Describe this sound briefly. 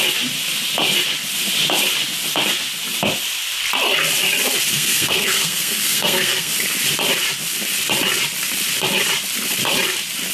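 Potato strips and cured pork stir-frying in a hot iron wok.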